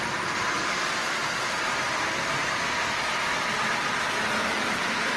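Marx 112 toy switcher, refitted with a Marx single-reduction motor, running steadily on three-rail tubular track while pulling twelve Lionel cars: an even whir of motor and gearing with the running noise of the wheels on the rails.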